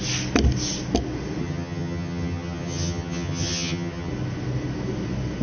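Steady low hum of the room, with two sharp knocks about half a second in and a few short hissing rustles.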